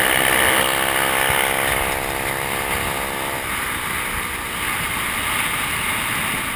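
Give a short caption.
Wind rushing over the microphone and road noise of a bicycle rolling along asphalt.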